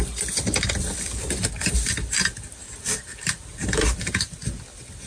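Scattered small clicks and rattles of plastic parts as a car tweeter and its wiring plug are worked into the dashboard speaker opening by hand.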